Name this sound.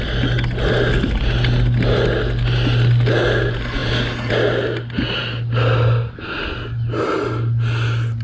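breathing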